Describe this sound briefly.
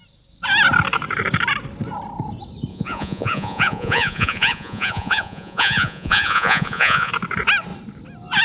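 A spotted hyena and cheetahs clashing.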